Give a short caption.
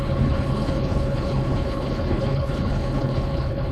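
TIG (gas tungsten arc) welding arc burning with a steady hum while filler wire is fed into the root of an open V-groove joint in 3/8-inch plate.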